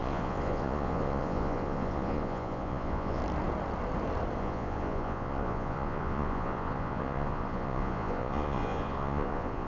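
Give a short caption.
Motorcycle riding in city traffic: a steady mix of engine, road and wind noise, with surrounding traffic.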